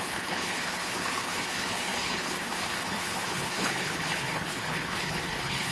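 Hot air rework station blowing a steady hiss of air with a low hum, heating a phone motherboard's CPU to melt its solder and lift the chip off. A faint tick about three and a half seconds in.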